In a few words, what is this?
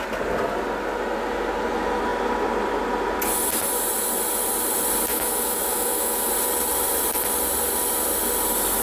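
TIG welder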